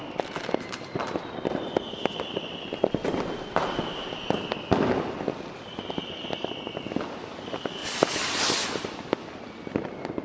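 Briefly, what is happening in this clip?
Aerial fireworks shells bursting in a steady run of bangs and crackles.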